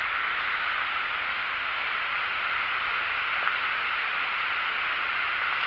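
Steady even hiss, with a faint tick a little past halfway and another near the end.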